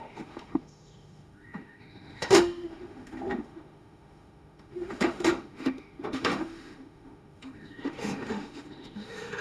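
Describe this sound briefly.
Small birds chirping, with scattered knocks, metallic clinks and rustling from a stainless-steel wood-burning camp samovar being handled and set up.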